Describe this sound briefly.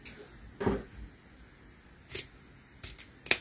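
Scissors cutting through cotton lining fabric: a scattered series of quiet, short snips and blade clicks, with soft rustling of the fabric between cuts.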